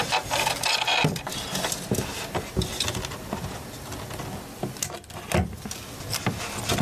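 Hands handling a COB LED strip and its adhesive backing against a 3D-printed plastic frame: papery rustling, then a few sharp clicks in the second half.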